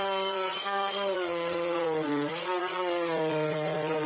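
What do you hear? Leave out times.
Handheld electric carving tool cutting a decorative pattern into a wooden panel.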